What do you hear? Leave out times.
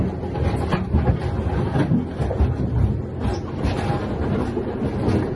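Farm tractor with a front-end loader running and driving past up close through mud and slush, its engine humming steadily under irregular clanks and rattles.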